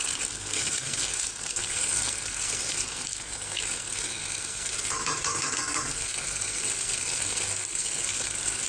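Potato and eggplant curry sizzling steadily in a steel pan while a wooden spoon stirs and scrapes through it, the yogurt just mixed into the masala. There is a brief rapid rattle a little past halfway.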